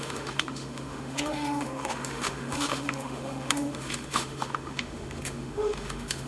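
A person chewing a mouthful of salad (leafy greens, bacon bits, chicken) with the lips closed. A fork picks at the food in a clear plastic clamshell container, giving many short clicks and taps.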